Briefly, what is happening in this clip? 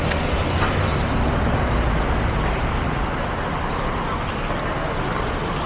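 Street traffic.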